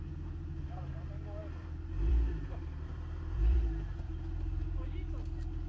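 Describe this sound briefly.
Jeep Cherokee XJ engine running low and steady as it crawls through a deep muddy rut.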